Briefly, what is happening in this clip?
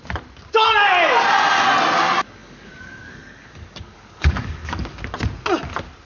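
Table tennis rallies: a celluloid-type ball clicking back and forth off bats and table in quick runs.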